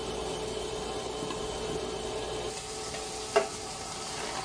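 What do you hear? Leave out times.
Pork pieces with onion and garlic frying and sizzling in a stainless steel pan on an induction cooker, stirred with a spatula.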